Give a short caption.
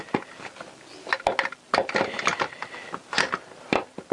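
Irregular metallic clicks and light knocks of gearbox selector forks being worked by hand into a Honda CBR1000F crankcase.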